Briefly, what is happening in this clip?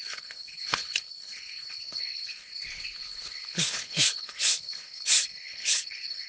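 Night insects droning steadily on one high note.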